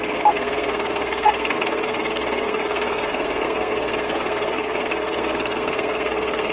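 Film projector running with a steady, fast whirring clatter. Two short countdown beeps sound about a second apart near the start.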